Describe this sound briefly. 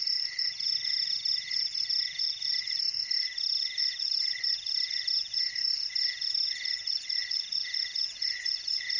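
Night insect chorus of crickets.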